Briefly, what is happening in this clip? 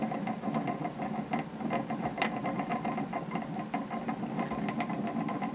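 Old hand-cranked wooden reel (haspel) with an iron gearwheel being turned steadily: a continuous fast clatter of the gear teeth and rattling frame, with two louder rattling spells.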